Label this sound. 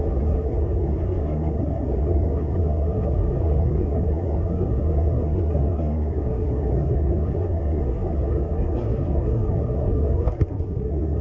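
wind noise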